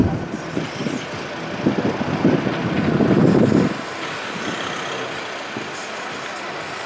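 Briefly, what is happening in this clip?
Outdoor ambience of a steady engine rumble, such as traffic or an idling vehicle.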